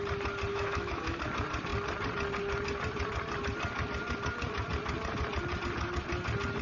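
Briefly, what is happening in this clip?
A small fishing boat's engine running steadily under way, with a rapid, even beat.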